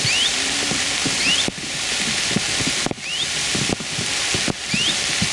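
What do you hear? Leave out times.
Heavy rain falling steadily.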